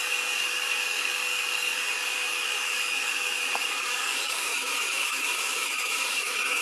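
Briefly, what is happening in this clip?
Revlon brush blow dryer running steadily, a high whine over a rush of air, blown across wet alcohol ink to dry and push it.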